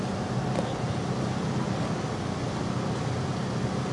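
Steady street-traffic noise: a continuous low hum and rumble of passing vehicles, with no distinct events.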